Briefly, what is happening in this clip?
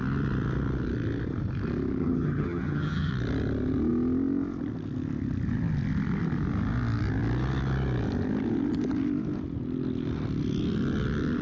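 Motocross dirt bike engine under race throttle, its pitch rising and falling as the rider works the throttle through the track.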